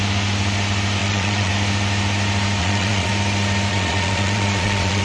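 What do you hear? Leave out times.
Steady electrical hum with a fan-like hiss inside a closed Ferris wheel cabin, from the cabin's heating and ventilation unit.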